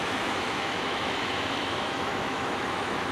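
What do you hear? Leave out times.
Airbus A340-300's four CFM56 jet engines running steadily as the airliner rolls down the runway for take-off.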